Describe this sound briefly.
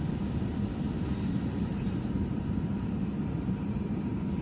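Tohoku Shinkansen bullet train running at speed, heard inside the passenger car: a steady low rumble with a faint steady whine.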